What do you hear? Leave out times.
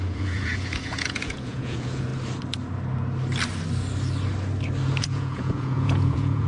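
Steady low motor hum that grows louder, with a few small clicks and rustles from handling a baitcasting reel and line.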